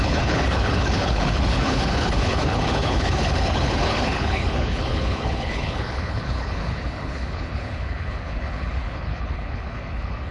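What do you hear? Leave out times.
CSX freight train of enclosed autorack cars rolling past at a grade crossing, a steady heavy rumble and wheel clatter.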